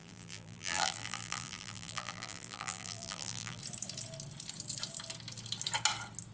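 Ghee sizzling and crackling in a hot pan, starting about half a second in, with a couple of sharper knocks of a spoon against the pan near the end.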